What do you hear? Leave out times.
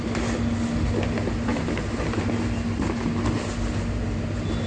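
MADI industrial sewing machine stitching thick soft-top canvas: a steady motor hum, with the needle running in several short bursts of rapid knocking strokes.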